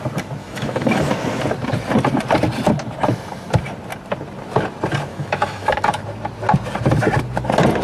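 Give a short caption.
Hard plastic car interior trim and heater ducting being handled and fitted by hand.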